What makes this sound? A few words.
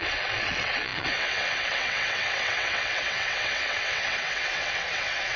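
static hiss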